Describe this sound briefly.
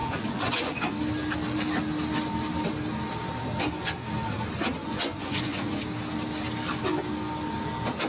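Hydraulic excavator running, its hydraulics whining on and off while a jawed stump attachment works a tree stump, with about a dozen sharp cracks and knocks as the stump and roots break up.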